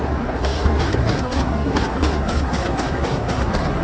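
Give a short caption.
Aerosol spray can of primer hissing in many short bursts of differing length as brake calipers get a coat of primer, with a steady low hum underneath.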